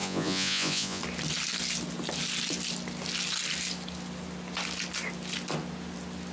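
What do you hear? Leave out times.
Clear slime mixed with Play-Doh and small foam beads being squeezed and kneaded by hand, giving irregular wet squelches and sticky, crackling pops.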